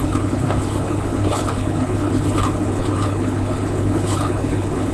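Steady low hum of background noise with a few faint soft taps and plops as diced boiled potatoes are tipped from one steel bowl into another.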